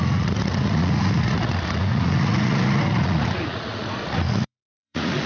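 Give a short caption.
Modified off-road Land Rover's engine revving up and down in repeated surges as it climbs a steep rocky mound.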